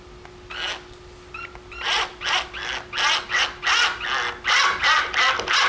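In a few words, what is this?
power driver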